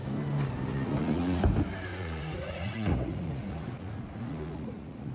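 Stand-up jet ski engine running and revving as it turns, its pitch swinging up and down several times, most of all in the second half. Two sharp noises cut through it, about one and a half seconds in and again a second and a half later.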